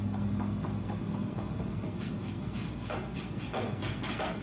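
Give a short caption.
A two-inch paint brush scrubbing paint onto canvas, in irregular runs of short, scratchy strokes.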